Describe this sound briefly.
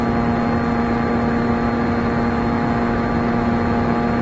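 Mini Talon model plane's electric pusher motor and propeller heard from the onboard camera, a steady whine with several overtones.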